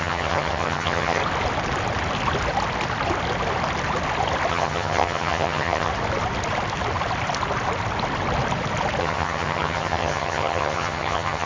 Streams and the sea, The weather is very hot
Zoom H2n MS+XY